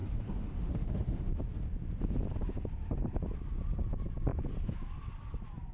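Wind buffeting the microphone with a steady low rumble. A faint whine rises and falls in pitch about two-thirds of the way through: a speed kite cutting through the air as it streaks past.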